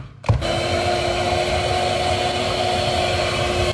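Electric hand mixer running steadily with its beaters in thick clam dip, starting after a couple of clicks about half a second in and cutting off suddenly just before the end.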